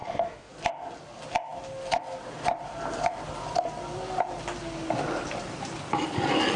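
Knife chopping deer-horn coral mushrooms on a wooden cutting board, sharp knocks about two a second. In the last couple of seconds a sizzle rises: onion, garlic and chile frying in oil in a pan.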